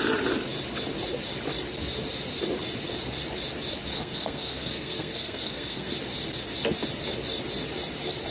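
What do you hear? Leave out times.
Crickets chirping in a steady pulsing rhythm, with a few faint clicks over it.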